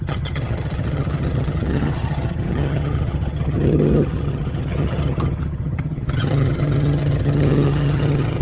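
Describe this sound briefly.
Dirt bike engine being ridden hard, the revs rising and falling again and again.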